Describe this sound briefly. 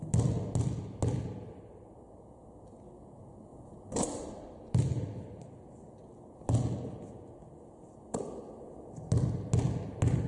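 Basketball impacts in a large gym hall: about fourteen sharp thuds of the ball bouncing and striking, each with an echoing tail, coming singly and in quick clusters of two or three.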